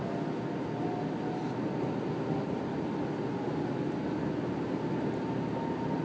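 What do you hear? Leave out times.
Ex-Keio 3000-series electric railcar pulling away from a station, heard from inside the car.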